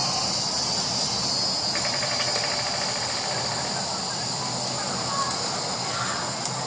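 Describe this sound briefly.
Eastern lubber grasshopper chomping as it tears through a leaf: faint, irregular clicks of its chewing, over a steady high-pitched drone of background insects.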